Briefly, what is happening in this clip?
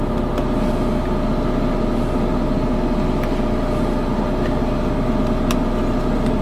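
Steady mechanical drone of running machinery, even in level throughout, with a constant hum note in it. A few faint ticks come now and then as multimeter probes are handled on the terminals.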